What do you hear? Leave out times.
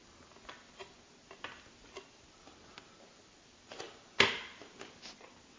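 Bare feet stepping onto and shifting on a flat glass-topped bathroom scale on a hard floor: a few faint ticks and taps.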